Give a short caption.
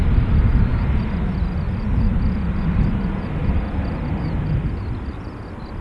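Lockheed C-130J Super Hercules' four Rolls-Royce AE 2100D3 turboprops and six-bladed propellers, a steady low propeller drone as the aircraft passes low overhead.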